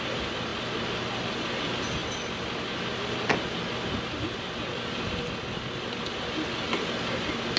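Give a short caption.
Steady motor-vehicle and road-traffic rumble, with a few light clicks.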